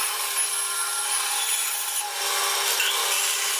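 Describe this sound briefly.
Bandsaw running and ripping strips of wood: a steady motor hum and high blade whine under the rasp of the cut.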